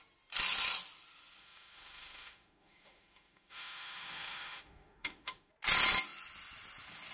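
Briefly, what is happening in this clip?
Cordless power driver running bolts down into the main bearing caps of an AMG engine block, in short runs.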